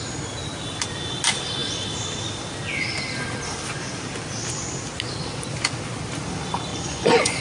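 Outdoor ambience with faint, brief bird chirps and a few sharp clicks. The loudest clicks come about a second in and again near the end.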